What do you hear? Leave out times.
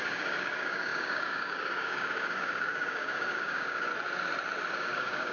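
Radio-controlled model tipper truck driving, its electric drive giving a steady high whine over the din of a busy hall.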